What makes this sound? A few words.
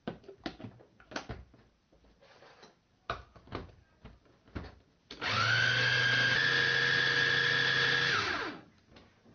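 food chopper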